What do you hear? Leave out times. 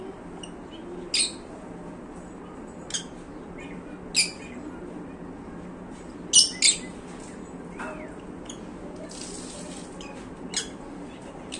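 Lutino peach-faced lovebirds giving short, sharp chirps, about ten scattered through.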